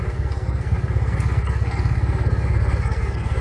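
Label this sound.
vehicle engine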